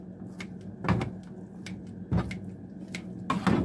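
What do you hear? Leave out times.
Kitchen shears snipping through cooked chicken pieces in a metal baking pan: irregular sharp snips and clicks of the blades.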